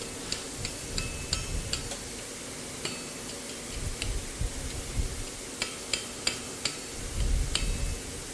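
Hand hammer tapping a glowing 8 mm round mild steel bar against the anvil in light, irregular blows, each with a brief high metallic ring, as the end of the bar is rolled up into a spiral.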